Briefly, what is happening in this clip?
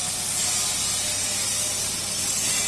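Steady hiss and low electrical hum of a pipe fabrication shop with the welding arc off, broken by a few sharp metal clicks and knocks.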